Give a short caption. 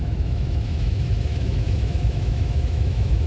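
PDQ SurfLine automatic car wash machinery running over the car, heard from inside the cabin as a loud, steady low rumble and rush.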